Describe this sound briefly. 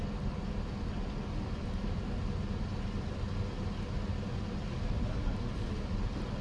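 Fire engine's diesel engine idling with a steady low hum.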